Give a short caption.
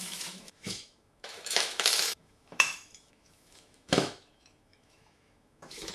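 Metal parts of a dual-monitor stand being handled during assembly: a series of short, separate clinks and knocks.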